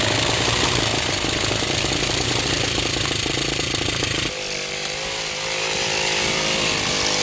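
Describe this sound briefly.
Dirt bike engine revving hard as the bike pulls away up a hill climb, the pitch rising and held high under load.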